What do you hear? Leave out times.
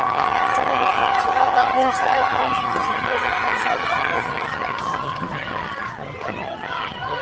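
Many voices calling and shouting over one another, players and spectators at a youth soccer game, with no single clear words. A few of the calls are drawn out and held.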